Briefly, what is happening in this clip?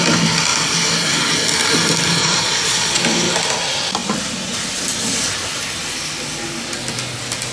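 Kato N gauge Type 8620 model steam locomotive running on the track while being run in new: a steady whirring hiss of its small motor and wheels with a few light clicks, slowly getting quieter.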